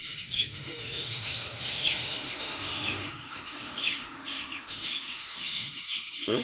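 Small birds chirping over and over in short, high calls, with a steady low hum underneath.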